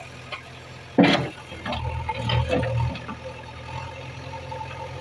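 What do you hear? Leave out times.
JCB backhoe loader's diesel engine running, rising in several surges as it works under load. A single sharp knock.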